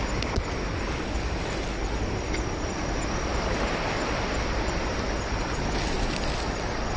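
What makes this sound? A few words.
night ambience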